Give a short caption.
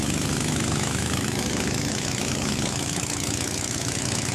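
Boat engine of a motorized canoe running steadily while under way, with a constant rush of water and wind over it.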